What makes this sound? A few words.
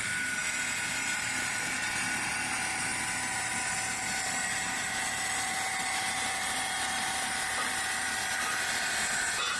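wood lathe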